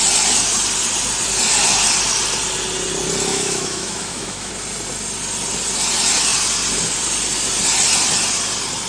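Windscreen wipers swishing repeatedly across a rain-wet windscreen, heard inside the cab over steady rain noise and the low hum of the idling engine.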